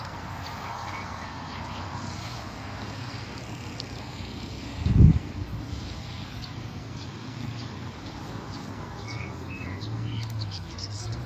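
Open-air countryside ambience: a steady faint hiss with a few small bird chirps, twice in brief clusters. A single low thump about five seconds in.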